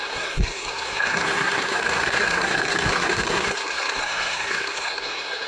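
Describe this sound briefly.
Milling machine spindle running at about 1120 RPM with a dovetail cutter taking light conventional-milling passes along an aluminum edge.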